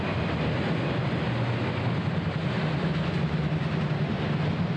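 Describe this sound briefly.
Freight train of autorack cars rolling past: a steady rumble and clatter of steel wheels on rail.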